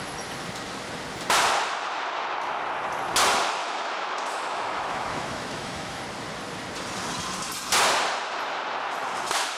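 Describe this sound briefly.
Four 9mm handgun shots at uneven intervals, the last one softer, each echoing in the indoor range, over a steady hiss.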